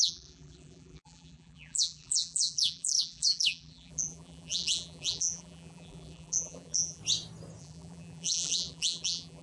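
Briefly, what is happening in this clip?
Saffron finch singing.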